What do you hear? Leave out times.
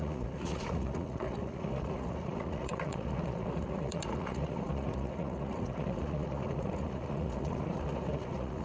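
Wind rushing over a bike-mounted action camera and a fat bike's tyres rolling over a dirt trail, a steady rumble with scattered sharp clicks and rattles from the bike over bumps.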